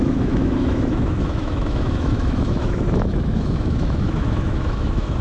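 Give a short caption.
Dirt bike engine running while being ridden, its note swelling in three stretches of throttle and easing off between them, over a steady low rumble.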